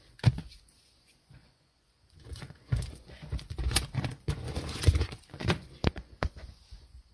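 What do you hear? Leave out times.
Close rustling, crinkling and sharp clicks of hands handling wires and plastic right at the phone's microphone, irregular.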